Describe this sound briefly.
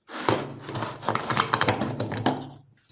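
A cardboard cookie box being handled and opened by hand.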